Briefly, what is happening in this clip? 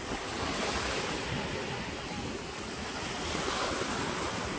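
Small ocean waves breaking and washing against a rocky shore of boulders.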